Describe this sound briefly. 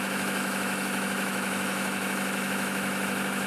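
Wood-Mizer LT70 electric sawmill and the diesel generator powering it running, a steady, unchanging machine hum.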